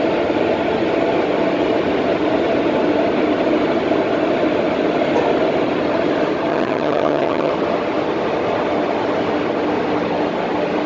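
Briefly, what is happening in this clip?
Electric locomotives standing with their on-board machinery running: a steady hum and rush.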